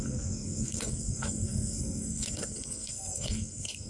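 Insects buzzing steadily in a high, even drone, over a low rumble, with a few sharp separate clicks about a second apart; the loudest click comes about three seconds in.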